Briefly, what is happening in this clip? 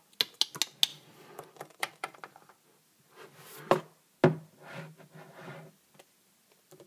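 Scattered clicks, taps and knocks of small plastic toy figurines being handled and set down on a hard shelf, with rustling between them.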